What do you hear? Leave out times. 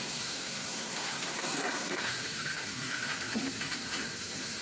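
Lego Technic train modules running: a rotary dumper and an elevator driven by small electric motors, with a steady motor whir. Over it come repeated bursts of plastic clatter as the gears, track and wagon move and the small plastic balls rattle and tumble out.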